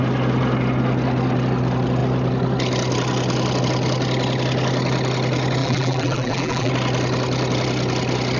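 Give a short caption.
Bulldozer engine running steadily, heard from the operator's seat, with a strong low hum.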